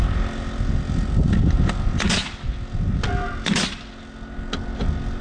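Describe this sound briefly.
Pneumatic framing nailer firing nails through OSB subfloor sheathing into the joists.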